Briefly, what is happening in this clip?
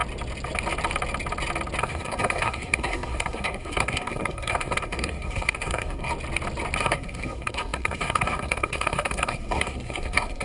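Subaru Forester driving slowly over a rocky dirt trail: a steady low engine and tyre rumble with constant irregular rattling and knocking, from the camera's shaky roof-basket mount shaking over the bumps.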